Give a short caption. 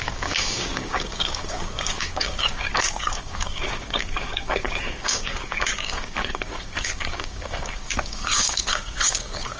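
Close-up chewing and biting of spicy gluten strips (latiao): a steady run of small, sharp mouth clicks.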